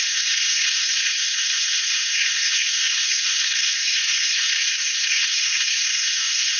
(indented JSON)
{
  "title": "c/ San Cosme y San Damián, Madrid - 2014-02-03 Snow",
  "date": "2014-02-03 11:30:00",
  "description": "2014-02-03, Madrid. Snow falling on my roof window.Recorded with a pair of Jez Riley French's contact microphones.",
  "latitude": "40.41",
  "longitude": "-3.70",
  "timezone": "Europe/Madrid"
}